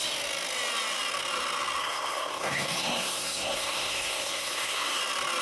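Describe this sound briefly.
Mitre saw running and cutting a thin wooden strip into short pieces.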